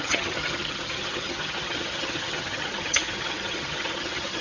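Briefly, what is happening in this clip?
Tofu and beaten egg simmering in an aluminium saucepan over a gas flame: a steady bubbling sizzle, with a few sharp clicks and knocks.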